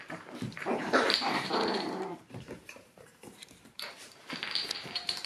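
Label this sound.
puppy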